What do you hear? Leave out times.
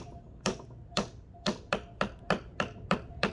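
A steel claw hammer tapping a wooden wedge into the top of a rosewood hatchet handle, seated in the axe head's eye.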